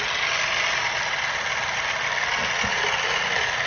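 Cordless water flosser running with its tip in the mouth: a steady, unbroken buzzing hiss of the pump and water jet.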